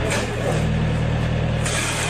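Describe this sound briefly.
Steel shovels scraping and scooping gravel on a barn floor, in short repeated strokes.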